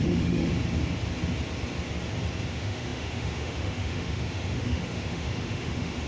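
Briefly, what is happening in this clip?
Steady low rumble of distant jet airliner engines across an airfield.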